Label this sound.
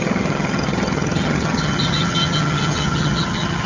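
tractor engine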